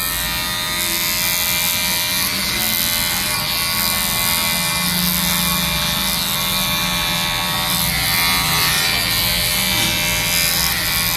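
Electric hair clippers fitted with a number 1 guard, starting up and then buzzing steadily while cutting a boy's hair.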